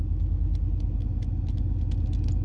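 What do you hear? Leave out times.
1988 Chevy C1500 pickup engine idling steadily through a straight-piped exhaust, a low even rumble, with scattered light clicks over it.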